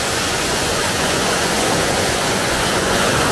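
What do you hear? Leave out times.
A fast mountain creek rushing and splashing over rocks in small whitewater cascades.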